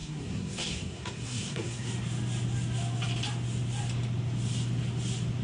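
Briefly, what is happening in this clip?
Scraping and light metallic clinks as a metal steamer tray of lobster tails is handled and set onto a stacked steamer.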